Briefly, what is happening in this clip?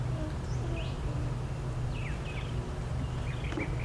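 Birds chirping in scattered short calls over a steady low background hum.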